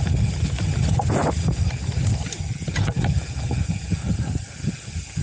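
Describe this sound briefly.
Mountain bike riding down a dirt singletrack: steady rolling rumble and rattle of tyres and frame over the rough trail, with hiss and rumble of wind on the camera mic and scattered sharp knocks as the bike hits bumps.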